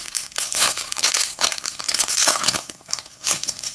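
Foil booster-pack wrapper of a Pokémon trading card game pack crinkling and tearing as it is pulled open and the cards slid out: a dense run of rapid crackles that thins out about three seconds in.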